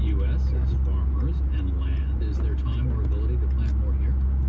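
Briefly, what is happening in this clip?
Car driving on a wet highway, heard from inside the cabin: a steady low road and engine drone, with a radio voice talking faintly underneath.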